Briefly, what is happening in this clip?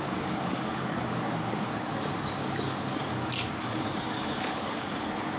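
Evening insects keep up a steady, high-pitched drone over a constant low hum.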